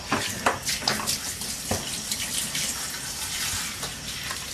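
Water running from a handheld bathtub sprayer and splashing in the tub as a puppy is rinsed, with a few sharp splashes in the first couple of seconds.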